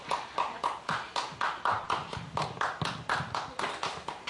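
Steady rhythmic hand clapping, about four claps a second.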